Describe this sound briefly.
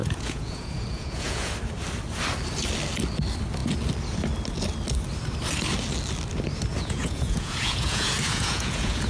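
Hand digging in soil and small stones with a thin metal hand tool: scattered scratches, scrapes and small clicks.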